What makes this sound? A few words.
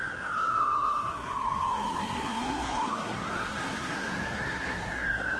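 siren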